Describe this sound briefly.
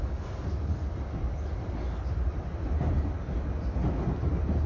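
Steady low rumble of an R68A subway car running at speed, heard from inside the car: wheels on rail and the car body shaking.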